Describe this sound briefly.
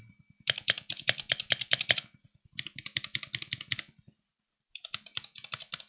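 Womier K61 60% mechanical keyboard with Gateron Yellow linear switches and PBT pudding keycaps, its keys pressed in fast runs of clacks.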